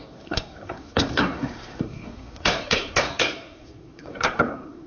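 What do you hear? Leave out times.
Socket ratchet clicking in repeated bursts of rapid ticks, with short pauses between, as the wheel bearing hub's mounting bolts are run in and snugged up.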